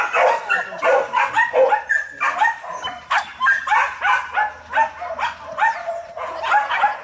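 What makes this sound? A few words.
dog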